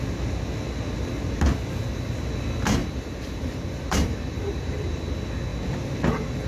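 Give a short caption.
Plastic clips of a Toyota Tacoma's lower bumper valance being pressed and snapped into place by hand.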